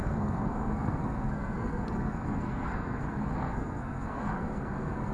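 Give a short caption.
Steady road and engine noise of a car driving at speed, heard inside the cabin.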